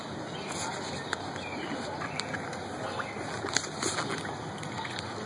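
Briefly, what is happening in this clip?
Japanese Spitz wading in a shallow inflatable kiddie pool, its paws sloshing the water with scattered light splashes over a steady background hiss.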